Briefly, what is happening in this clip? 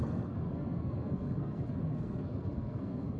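Steady road and engine rumble of a car cruising on a highway, heard from inside the cabin, with a few faint brief clicks.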